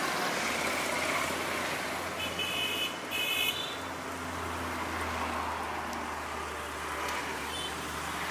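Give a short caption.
Road traffic, motorcycles and cars passing close by.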